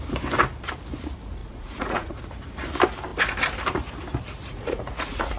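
Pages of an old Pears Cyclopedia, fragile with age, being turned and brushed by hand: a series of faint, soft paper rustles at irregular intervals.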